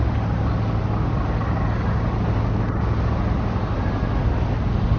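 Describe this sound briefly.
Steady low engine rumble with a constant deep hum, unchanging in level.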